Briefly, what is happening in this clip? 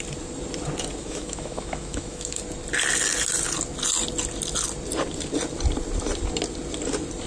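A person biting into and chewing crispy fried potato sticks coated in sesame seeds, with faint, scattered crunches.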